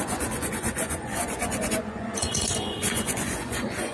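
Toothbrush bristles scrubbing a graphics card's circuit board in quick back-and-forth strokes, with a few louder scrapes a little past the middle. It is cleaning water-damage residue off the board.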